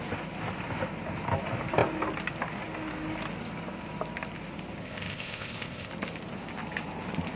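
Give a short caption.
JCB backhoe loader's diesel engine running steadily under digging load while the backhoe bucket works rocky soil, with repeated knocks and crackle of stones and earth.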